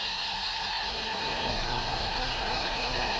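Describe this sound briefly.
Handheld electric drill drilling a hole through the side of a lathe's metal electrical box.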